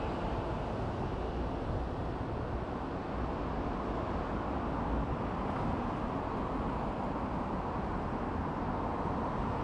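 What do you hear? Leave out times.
Steady traffic noise from a multi-lane city road: an even rush of passing cars with no single event standing out.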